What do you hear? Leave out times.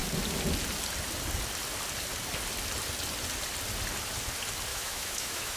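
Thunderstorm: steady, heavy rain falling.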